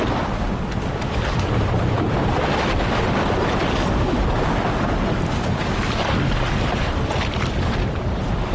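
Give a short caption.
Small fishing boat under way: its motor running steadily, with wind buffeting the microphone and water rushing past the hull.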